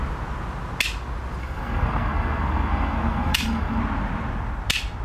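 Three sharp, brief plastic snaps from a spring-loaded toy bottle-cap gun, its mechanism being worked and fired, spaced a second or more apart over steady background hiss.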